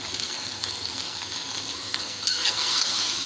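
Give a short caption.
Metal spatula scraping and stirring tofu and minced meat around a wok, in irregular strokes, over a steady sizzle of the frying sauce.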